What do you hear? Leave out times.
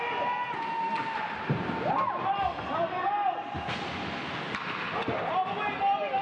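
Spectators in a hockey rink shouting and cheering, several raised voices overlapping with no clear words. A few sharp clacks of sticks and puck on the ice cut through.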